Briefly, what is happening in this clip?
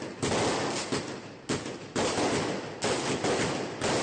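Fireworks going off.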